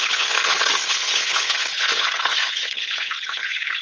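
Curry leaves and green chilies sizzling in hot oil in a stainless steel wok, a loud steady hiss that eases a little after about two seconds. Clicks and scrapes of a steel spatula on the wok come in as the leaves are scooped out.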